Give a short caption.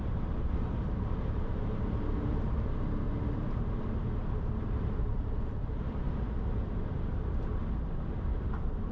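Porsche Boxster driving on the road.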